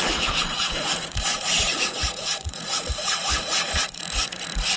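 Spinning reel being cranked against a big hooked fish: the rotor and gears whir with a low, regular knock about twice a second as the handle turns.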